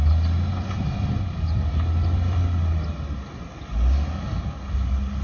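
Wind buffeting the microphone in uneven gusts, the loudest sound, over the faint steady running of a Volvo wheel loader's diesel engine as it drives.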